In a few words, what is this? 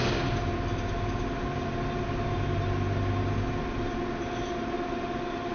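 metal clank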